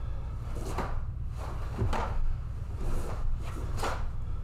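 Karate practitioner's cotton gi snapping and bare feet stepping on a wooden floor as he works through blocks and strikes: about four sharp swishes, roughly one a second.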